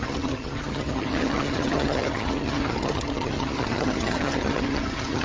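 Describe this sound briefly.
Giant Trance full-suspension mountain bike descending a dirt trail at speed: wind rushing over the camera mic and knobby tyres rumbling over the dirt, with a steady hum and frequent short knocks and rattles as the bike hits bumps and roots.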